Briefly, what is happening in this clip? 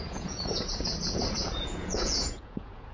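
A bird sings a quick run of high, repeated chirps.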